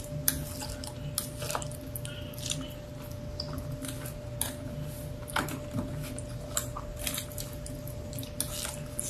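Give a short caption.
A person chewing a mouthful of rice, beans and soft cooked vegetables: irregular soft, wet clicks and smacks. Under it runs a faint steady hum.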